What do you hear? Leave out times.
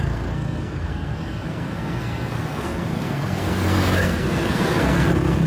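Street traffic: motorcycles and auto-rickshaws driving past with their small engines running.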